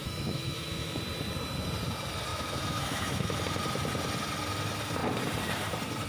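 Loud, steady machine noise with a few high whining tones over it, starting suddenly and cutting off suddenly near the end.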